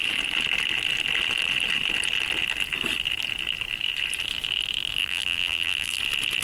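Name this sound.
bird bathing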